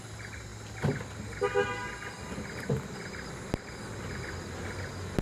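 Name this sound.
vehicle engine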